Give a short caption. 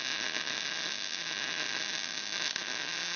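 MIG welder arc crackling and hissing as one long continuous bead is run to build up metal on a steel part.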